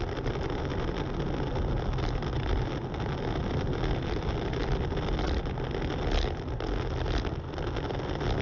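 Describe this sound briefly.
Steady rush of wind buffeting a bicycle-mounted camera's microphone while riding at about 20 mph, with quick uneven gusts.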